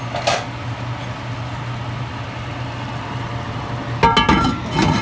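Pot lid being set onto a heavy enamelled pot: a quick cluster of clanks with a metallic ring about three and a half seconds in, then a few more near the end. Under it runs a steady low hum.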